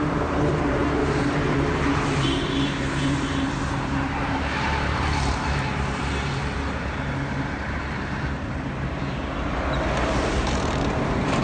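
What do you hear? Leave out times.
Road traffic: motor vehicle engines running steadily, their hum shifting as vehicles come and go.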